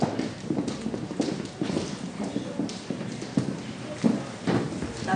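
Footsteps on a hard floor, irregular knocks about twice a second, over a low murmur of voices in a hall. A voice begins near the end.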